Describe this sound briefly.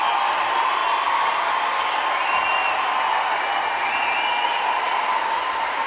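A large audience applauding and cheering.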